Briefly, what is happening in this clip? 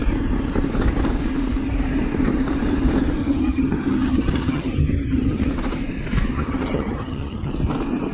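Electric mountain bike riding down a dirt enduro trail: continuous rumble of tyres over the ground and wind on the camera microphone.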